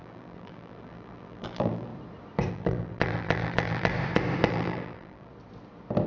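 Small cross-pein pin hammer tapping pins through a brass hasp into a wooden box. A few single taps come first, then a quick run of about six taps, three or four a second, and one more knock near the end.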